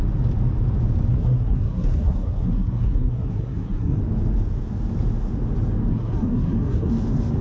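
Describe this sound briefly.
Audi car driven at speed on a race track, heard from inside the cabin: a steady, loud low rumble of engine, tyres and wind, with a fainter engine note rising and falling now and then.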